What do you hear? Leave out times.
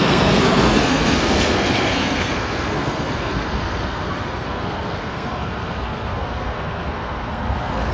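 Boeing 787-10 airliner on final approach passing low overhead.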